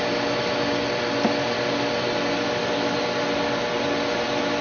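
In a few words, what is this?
TIG welder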